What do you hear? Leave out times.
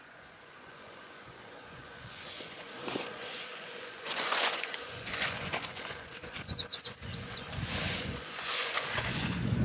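A small bird calling.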